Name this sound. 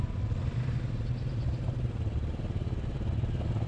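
ATV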